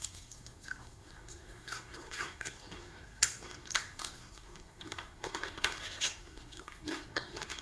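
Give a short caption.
Close-up sounds of a person biting, crunching and chewing crisp-skinned chicken wings and curly fries. The crunches come in irregular bursts.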